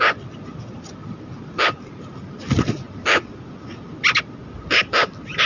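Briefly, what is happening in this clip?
Magpies feeding on snow.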